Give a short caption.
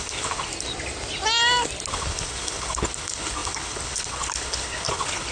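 Scattered light scratches and clicks of a cat's claws on tree bark as it climbs.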